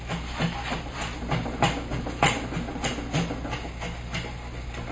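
Homemade wooden router plane cutting a wooden block in quick short strokes, each a brief sharp scrape as the blade takes off shavings, about three strokes a second, with one sharper stroke about two and a half seconds in.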